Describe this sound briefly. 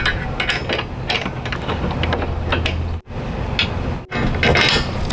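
Six-millimetre Allen bolts being turned in by hand through a metal tailgate bracket, with irregular small metal clicks and scrapes as the threads are started finger-tight.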